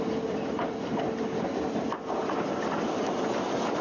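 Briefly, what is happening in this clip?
Peckett steam locomotive and its carriage on the move: a steady rumble of the train.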